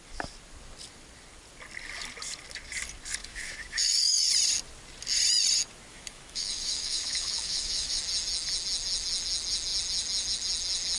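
Fly reel's clicker drag buzzing in two loud bursts as line is pulled off, after a run of sharp ticks. From about six and a half seconds in, a steady high-pitched rattle with a fast, even pulse.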